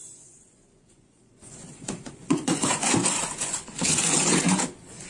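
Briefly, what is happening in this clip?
Granulated sugar crackling and crunching as it is handled with a glass over halved apricots in a metal pot.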